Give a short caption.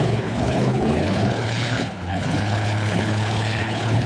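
Engines of demolition-derby minivans and SUVs running together, several of them revving up and down in pitch as the vehicles manoeuvre.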